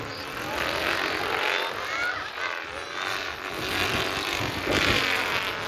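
A stack of three dual-line stunt kites making a rasping, engine-like drone, like a motorcycle exhaust, from the fabric at the back of the kites fluttering in the wind. Its pitch rises and falls as the kites swoop.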